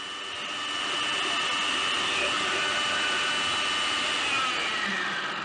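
Prestige Endura 1000W food processor's motor and chopping blade running at speed, finely chopping cauliflower in the chopper jar: a loud, steady whine. It begins to wind down right at the end.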